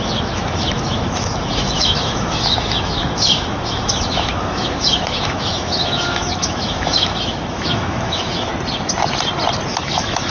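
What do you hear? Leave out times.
Horse's hoofbeats on arena sand as it is ridden.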